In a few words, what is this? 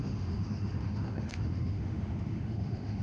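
insect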